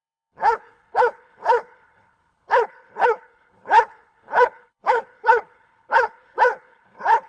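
A dog barking: three quick barks, a pause of about a second, then ten more at a steady one to two barks a second.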